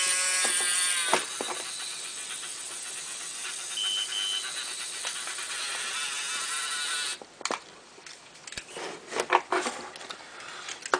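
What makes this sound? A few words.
electric motor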